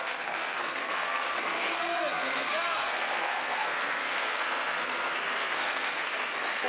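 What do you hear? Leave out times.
Live theatre audience applauding, a dense, steady wash of clapping.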